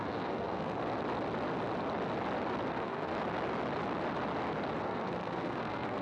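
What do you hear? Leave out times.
The Walter Minor six-cylinder air-cooled engine of a Zlin Z-326 Trener Master running steadily in cruise flight. It is heard through loud, constant wind noise on an outside-mounted camera microphone.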